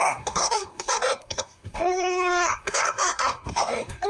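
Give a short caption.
Baby laughing: one bout of high, hiccuping chuckles and squeals after another, with short breaths between.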